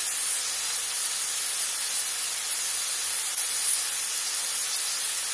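Onions sautéing in a frying pan: a steady, faint sizzling hiss with a couple of small crackles past the middle.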